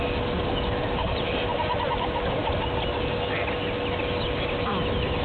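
Wild outdoor ambience: scattered short bird calls, with a quick run of repeated chirps about one and a half seconds in, over insect noise and a steady hum.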